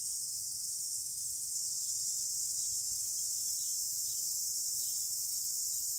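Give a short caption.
Steady, high-pitched chorus of insects such as crickets, an unbroken shrill hiss with no pauses.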